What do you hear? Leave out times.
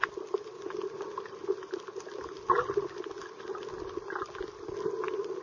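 Underwater noise picked up by a camera held beneath the sea surface: a steady bubbling, watery rush with frequent small clicks and pops, a few sharper ones standing out.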